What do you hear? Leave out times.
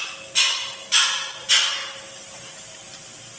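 Workmen's hand tools at work on the depot track.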